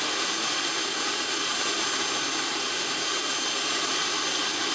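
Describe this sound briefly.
Small AMT gas turbine jet engine running: a loud, steady jet rush with a high-pitched turbine whine.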